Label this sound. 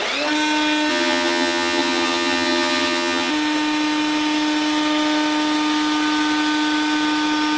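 router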